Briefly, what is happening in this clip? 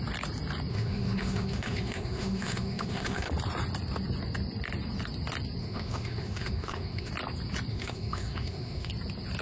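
Raccoons chewing and crunching food from a plastic feeder bowl: irregular crisp crunches and clicks.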